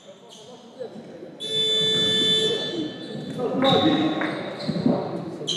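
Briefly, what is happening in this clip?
Basketball game sounds in an echoing gym: the ball bouncing on the court and players calling out.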